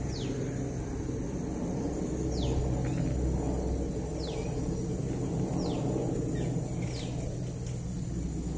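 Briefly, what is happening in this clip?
Outdoor plantation ambience.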